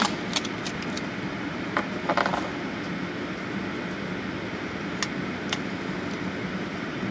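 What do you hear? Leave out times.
Scraping and crinkling at the inside of a car windshield as a vinyl registration sticker is peeled and pressed into place by hand, in several short bouts over a steady car-interior hum.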